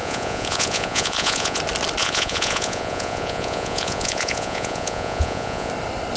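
Crinkling and crackling of plastic snack-bar wrappers being handled, a dense run of crackles about half a second in lasting some two seconds, then a few more crackles a little later and a single soft knock near the end.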